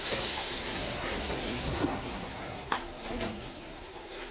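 Yokohama Municipal Subway 2000-series chopper-controlled train running, a steady rumble of wheels on rails. A few sharp clicks come through about two and three seconds in and again near the end.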